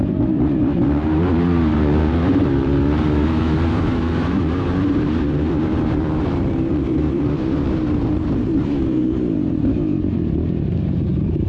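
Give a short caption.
Racing quad's engine running hard, heard close up from the machine itself, its pitch climbing and dropping again and again as the rider works the throttle.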